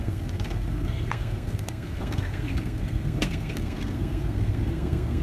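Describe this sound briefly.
Charcoal rotisserie grill with meat skewers: a few sharp clicks and crackles over a steady low street hum.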